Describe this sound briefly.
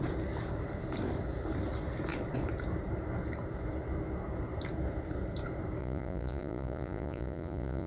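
Close-up chewing and eating sounds of a person working through a boxed meal of noodles and rice, with occasional short clicks of a plastic spoon against a plastic food tray, over a steady background hum.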